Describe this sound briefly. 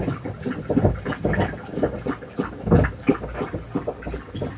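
A pet drinking water in the dark: a quick, irregular run of short wet sounds.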